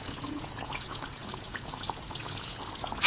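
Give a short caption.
Chicken curry simmering in a metal kadai on a wood-fired chula: a steady crackling, spluttering hiss of bubbles.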